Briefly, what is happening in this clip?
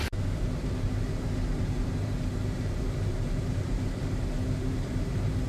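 Food sizzling as it fries in a pan.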